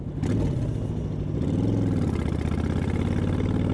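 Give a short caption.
Honda Shadow 750 Aero's V-twin engine running low and steady.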